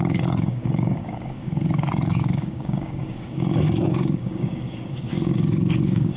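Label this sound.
cat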